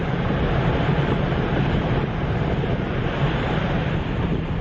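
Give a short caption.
Steady low engine noise of the ferry Ishikari under way, with wind buffeting the microphone on the open deck and water rushing along the hull.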